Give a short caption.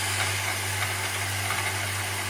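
Two short, sharp barks from a small dog.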